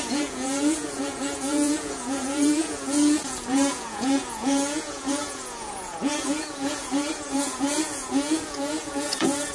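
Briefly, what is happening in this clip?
A flying insect buzzing close by, its pitch wavering up and down throughout, with two sharp clicks.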